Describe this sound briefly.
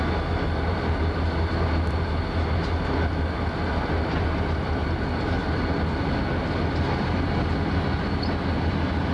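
Union Pacific diesel freight locomotives running as they come toward and pass beneath, their engines a heavy low drone.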